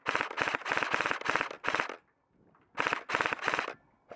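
Airsoft electric rifle, a modified G&G Combat Machine, firing full-auto bursts: a rapid run of sharp shots lasting nearly two seconds, a shorter burst about three seconds in, and a brief one near the end.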